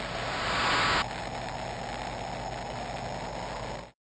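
A steady rushing noise that swells over the first second. Its hiss then cuts off abruptly, leaving a duller, lower rush.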